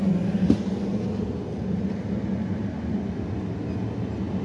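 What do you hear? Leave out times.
Trenitalia Hitachi Rock double-deck electric train running past along the platform: a steady rumble and hum.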